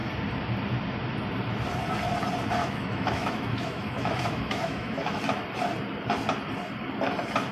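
Mustard seeds and dried red chillies sizzling in hot oil in a nonstick kadhai, a tadka being tempered. From about two seconds in, a wooden spatula scrapes and stirs across the pan, making a run of short clicks and scrapes.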